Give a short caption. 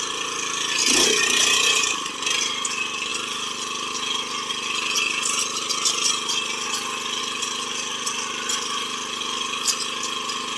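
Small engine of a 7 HP rotary tiller (power weeder) running steadily under way.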